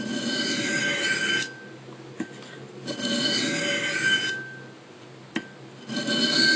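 A CPM M4 steel knife edge scraping across a 600-grit DMT diamond bench stone in three slow sharpening strokes, with a faint ringing tone under each stroke.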